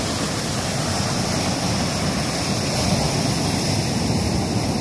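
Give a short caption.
Ocean surf breaking and washing up a sandy beach.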